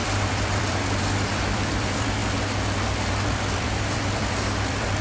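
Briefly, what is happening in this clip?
High-voltage insulators on a transmission tower buzzing with electrical discharge in the rain: a steady low hum under an even crackling hiss. The buzz is the sign of a faulty, wet insulator leaking current.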